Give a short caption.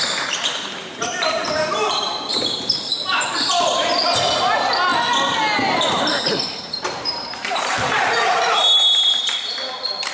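Players' and bench voices calling out in a reverberant gymnasium, with a basketball bouncing on the hardwood court.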